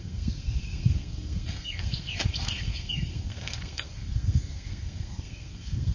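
Small birds chirping, with a quick run of short, falling calls about two seconds in, over a faint low rumble.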